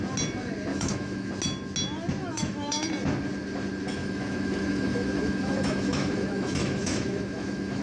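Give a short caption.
Hand hammer striking steel scissor-blade blanks on a steel anvil.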